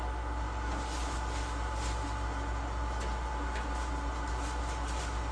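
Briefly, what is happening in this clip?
Steady hum of print-shop machinery with a constant thin whine over a deep electrical drone.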